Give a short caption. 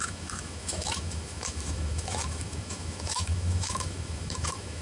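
Scattered sharp plastic clicks and taps from handling lipstick tubes and a plastic slime jar.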